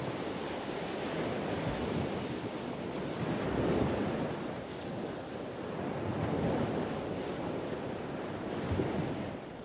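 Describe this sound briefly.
Sea water rushing and splashing alongside a sailboat under way, heard close at the waterline, with wind buffeting the microphone.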